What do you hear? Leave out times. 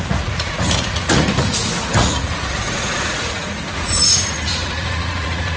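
Heil Curotto-Can garbage truck on an Autocar chassis emptying recycling carts.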